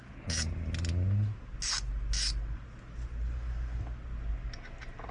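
Handling noise from a spinning reel being worked on by hand: a few short hissy scrapes and, near the end, a brief squeak, with a short murmured voice early on.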